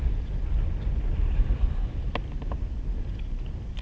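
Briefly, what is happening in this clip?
Steady wind rumble on the microphone.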